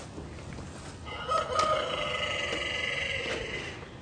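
A rooster crowing once: one long call that starts about a second in and is held for about two and a half seconds.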